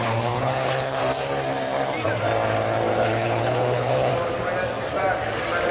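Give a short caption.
Renault Clio rallycross cars racing on track, their engines revving, the pitch stepping up and down through gear changes as the cars go through the corners.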